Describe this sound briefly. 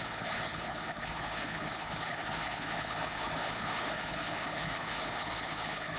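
Fiat 480 tractor's three-cylinder diesel engine running steadily, driving a tractor-powered thresher, with the engine and threshing drum making one continuous drone.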